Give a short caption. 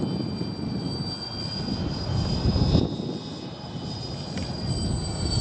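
Radio-controlled scale model B-24 Liberator flying past overhead.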